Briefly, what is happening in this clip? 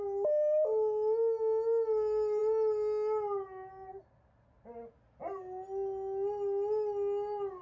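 Alaskan Malamute howling in response to an ambulance siren: four long, steady-pitched howls with short breaks between them, and a short one just before the last. The siren's rising and falling wail sounds faintly behind the first two howls.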